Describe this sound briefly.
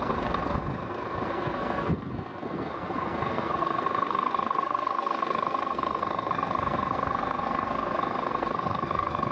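Scania R490's 13-litre six-cylinder diesel idling steadily, with a steady high tone over the engine's running.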